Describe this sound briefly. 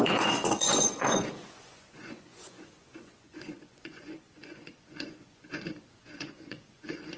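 Steel hand tools clinking and knocking against the mini mill's steel spindle nut as locking pliers are set on it.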